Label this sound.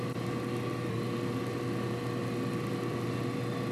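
door knock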